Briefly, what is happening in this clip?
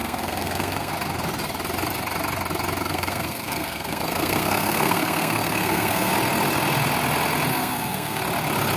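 Sonalika DI 750 III tractor's diesel engine running steadily as it hauls a loaded trolley through deep mud.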